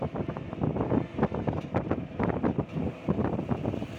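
An e-rickshaw (toto) driving along a road: dense, irregular rattling of the open frame and road noise, with wind buffeting the microphone.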